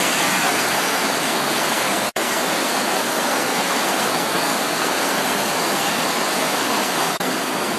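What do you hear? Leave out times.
Creek water rushing.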